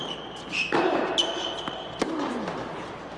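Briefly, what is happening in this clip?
Tennis ball struck by rackets and bouncing on an indoor hard court in a string of sharp, echoing pops, with short high squeaks of sneakers on the court surface between shots.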